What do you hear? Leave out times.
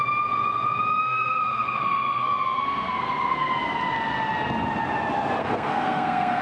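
Fire truck siren wailing over engine and road noise.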